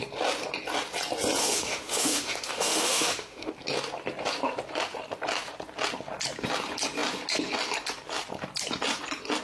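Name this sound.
eating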